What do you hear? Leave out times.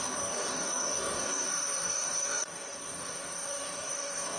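Hafco HM 54GV milling machine running, its spindle drive giving a steady high-pitched whine, while an end mill cuts an aluminium bracket as the table is fed by hand.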